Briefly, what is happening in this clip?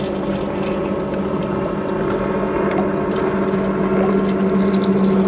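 Baitcasting reel cranked steadily while fighting a hooked blue catfish: a whirring with fast light ticking, over a steady low hum.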